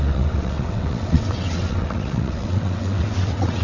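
Low, steady engine and tyre rumble inside the cabin of a Skoda Kodiaq 4x4 SUV with a 2.0-litre petrol engine, crawling over dry dirt. A single sharp knock comes a little under one and a half seconds in.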